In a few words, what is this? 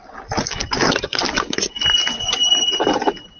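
e-bike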